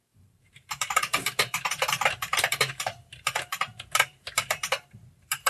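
Typing on a computer keyboard: a quick run of sharp key clicks starting about half a second in, with two short pauses, the last few clicks near the end.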